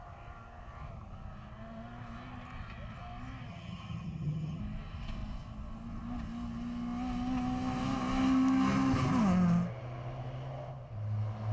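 Rally car engine running hard as the car comes along a gravel stage, growing louder and rising in pitch, with a hiss of tyres and gravel as it passes close about nine and a half seconds in. The engine pitch then drops sharply and it quietens as the car drives away.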